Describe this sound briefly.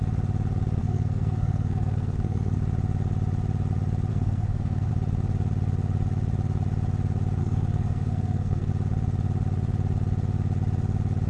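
Triumph Bonneville T120's 1200 cc parallel-twin engine running at steady, unchanging revs, its exhaust note held level with no revving or gear changes.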